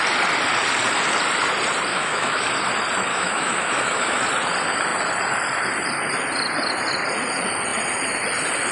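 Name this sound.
flowing water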